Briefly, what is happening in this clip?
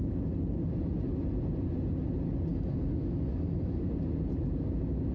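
Steady low rumble of an airliner's jet engines and rushing air, heard from inside the passenger cabin on the approach to landing.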